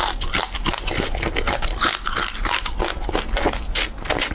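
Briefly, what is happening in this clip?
Close-up crunching and chewing of raw marinated small crabs, the thin shells cracking between the teeth in many sharp crackles.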